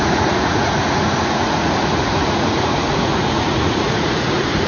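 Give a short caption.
Multi-tiered waterfall pouring over rock ledges into a pool.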